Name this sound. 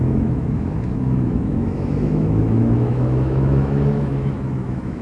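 vehicle engine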